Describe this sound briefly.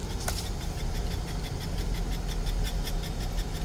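A car rolling slowly, with a steady low engine and road rumble.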